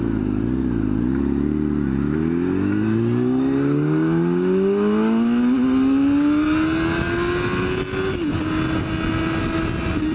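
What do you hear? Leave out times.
Kawasaki ZX-10R inline-four sport-bike engine under a hard acceleration.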